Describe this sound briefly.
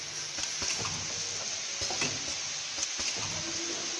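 Automatic powder sachet filling and sealing machine running: a steady high hiss with scattered clicks and knocks from its mechanism.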